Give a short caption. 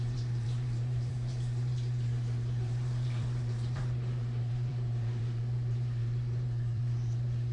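A steady low hum, with faint soft rubbing as shampoo is worked into a dog's wet coat by hand.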